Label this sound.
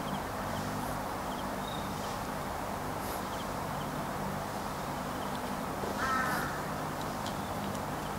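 bird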